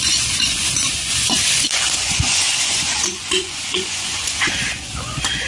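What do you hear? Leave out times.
Sliced red onions frying in hot oil in a large iron wok.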